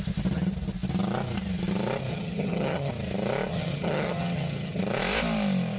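Kawasaki Ninja 300's parallel-twin engine through an aftermarket Akrapovic exhaust, revved hard while standing in a series of about six quick blips. The last blip goes highest, then falls back toward idle near the end. The exhaust note is loud.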